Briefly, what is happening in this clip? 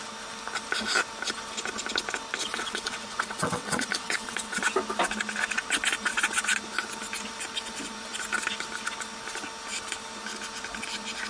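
Charcoal pencil scratching across drawing paper in quick, irregular sketching strokes, with a faint steady hum underneath.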